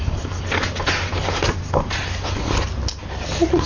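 A paperback picture book being handled close to the microphone: irregular rustles and soft knocks as it is moved and held up, over a low steady hum.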